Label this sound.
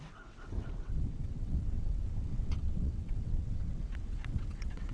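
wind noise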